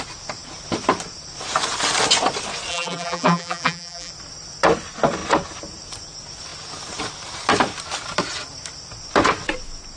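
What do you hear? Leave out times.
Hollow knocks and clacks of green bamboo poles and split bamboo halves being set down and knocking against each other, at irregular intervals.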